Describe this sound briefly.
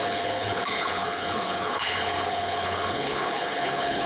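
Twin-shaft shredder running with a steady motor hum and the rumble of its turning cutter discs, while a frozen red bell pepper bounces on the blades and knocks against them.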